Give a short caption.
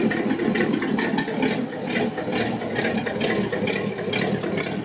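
Buick Nailhead V8 idling steadily with a rapid ticking, the sign of an exhaust leak.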